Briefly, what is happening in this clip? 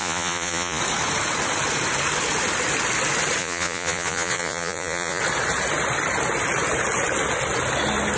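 Shallow creek running over bedrock slabs and small cascades, a steady rush of water.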